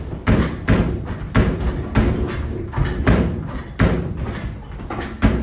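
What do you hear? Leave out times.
Basketballs being shot rapidly at an arcade basketball machine with a nylon net.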